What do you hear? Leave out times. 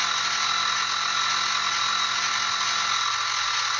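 X2 mini-mill running with an end mill cutting a small metal block: a loud, steady machine whine with hiss that holds unchanged throughout.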